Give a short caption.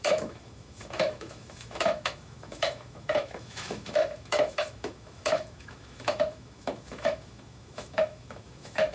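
A drumstick tapping against the rim of a paint cup.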